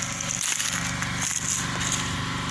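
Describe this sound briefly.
Footsteps crunching through dry grass and stubble, with a few sharper crackles later on. Under them a generator engine runs with a steady hum.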